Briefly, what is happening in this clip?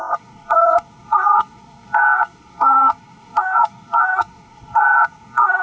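Ten touch-tone (DTMF) keypad beeps as a phone number is dialed on a mobile phone.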